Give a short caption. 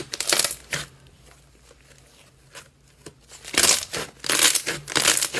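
Hands squeezing and kneading a thick mass of purple foam slime, making irregular crackling and popping in clusters of sharp clicks as trapped air bursts.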